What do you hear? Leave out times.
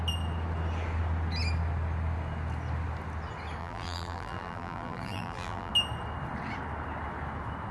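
A flock of rainbow lorikeets feeding, giving short, shrill screeching calls at irregular intervals.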